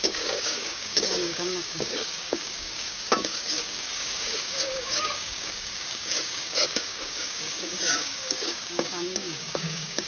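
Onions and spice paste sizzling in hot oil in a large metal karahi, stirred with a flat metal spatula that scrapes and knocks against the pan at irregular moments.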